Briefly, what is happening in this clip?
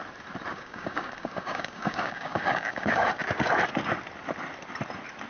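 American Quarter Horse's hoofbeats on sandy arena ground in an even, repeating rhythm.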